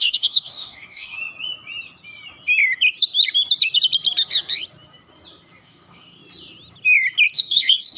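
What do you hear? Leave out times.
Oriental magpie-robin (kacer) singing in full voice.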